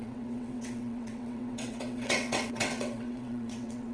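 Scissors snipping at thick dreadlocks: a handful of short sharp snips, the loudest three in quick succession a little past the middle, over a steady low hum.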